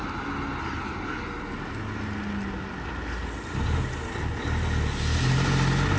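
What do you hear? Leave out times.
Heavy trucks passing, their diesel engines rising and falling in pitch as they go by.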